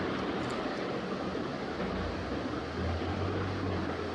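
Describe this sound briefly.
Steady background room noise: an even hiss with a low hum underneath.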